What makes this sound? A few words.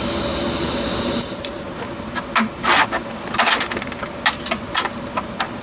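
TIG welder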